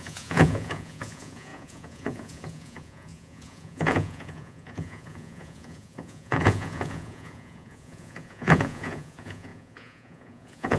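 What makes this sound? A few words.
knocks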